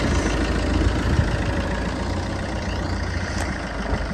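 Car engine idling, a low steady rumble.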